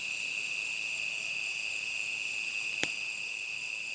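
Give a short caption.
Steady chorus of night insects, chiefly crickets, as a continuous high-pitched trill.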